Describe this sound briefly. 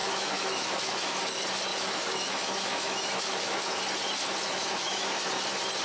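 John Deere 336 small square baler working behind a John Deere 3020 tractor: a steady, loud mechanical clatter of the baler's pickup and drive over the tractor engine's steady hum.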